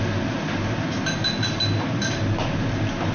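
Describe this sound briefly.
Steady low machine hum with a few light clinks of chopsticks and bowls over it.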